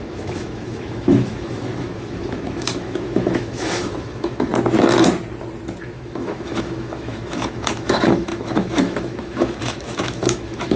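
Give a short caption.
Scissors cutting through packing tape along the seam of a cardboard box: an irregular run of short snips and scrapes.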